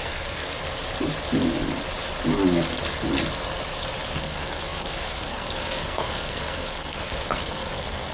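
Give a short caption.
Tomato masala with chicken and fried okra sizzling steadily in a metal pan on high heat, with a spoon clicking against the pan now and then as it is stirred.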